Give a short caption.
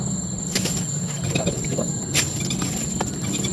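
Night insects, crickets, trilling as one steady high tone over a low steady hum, with a few sharp clicks and knocks from hands working a plastic basket and bucket.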